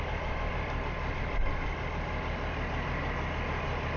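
Heavy diesel engine idling steadily, a low even hum, with one brief thump about one and a half seconds in.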